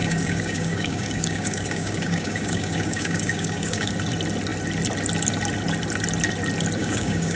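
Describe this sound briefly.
Aquarium air bubbler and filter water: steady bubbling and trickling, with a faint steady hum underneath.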